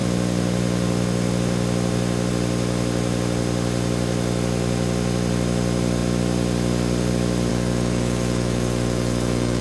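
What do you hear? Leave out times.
Steady low electrical hum with a stack of even overtones over a layer of hiss, with no other sound: the noise floor of a silent home-movie film transfer.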